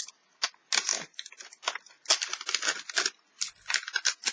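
Thin plastic crinkling and tearing in quick, irregular bursts as the compartment of a Mini Brands capsule ball is picked and peeled open by hand.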